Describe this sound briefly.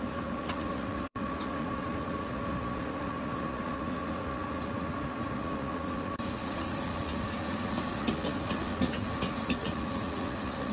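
Metal spatula scraping and clanking against a wok as rice is stir-fried.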